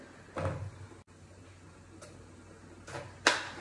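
A dull thump about a second in and a sharp knock near the end: a bottle gourd set down on a wooden chopping board, then a kitchen knife cutting through it against the board.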